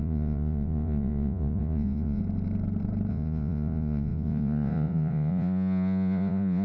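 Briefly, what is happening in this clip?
Yamaha XT 600's single-cylinder four-stroke engine running under way, with the rider's own bike close to the microphone.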